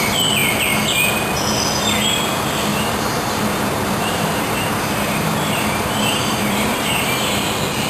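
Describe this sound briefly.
Wild birds chirping and singing in woodland, with many short calls throughout, over a steady background hiss and a faint low hum.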